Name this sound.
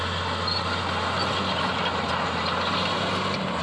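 diesel engine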